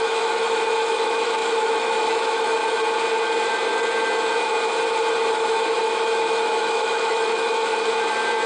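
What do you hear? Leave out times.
Orville Redenbacher's hot-air popcorn popper running: its fan motor gives a steady whirring hum with a high whine, blowing hot air over the kernels before any have started to pop.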